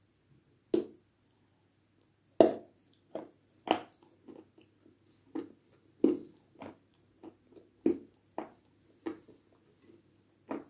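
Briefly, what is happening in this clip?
Dried edible clay being bitten and chewed.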